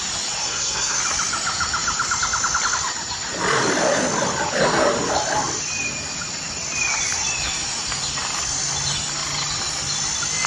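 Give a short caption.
Wild outdoor ambience: a steady, pulsing high insect drone.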